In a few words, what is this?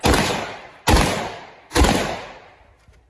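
rifle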